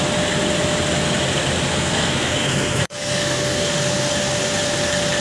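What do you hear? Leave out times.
A fish curry cooks in a blackened wok over a lit stove: a steady rushing hiss with a faint constant whine.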